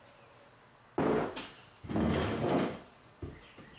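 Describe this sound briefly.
Pine lengths of a small wooden frame being handled on a workbench: a few light taps.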